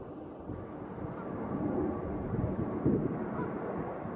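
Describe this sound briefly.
Wind gusting on the microphone.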